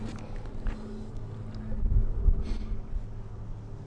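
A motor's steady low hum, with gusts of wind rumbling on the microphone, loudest about two seconds in.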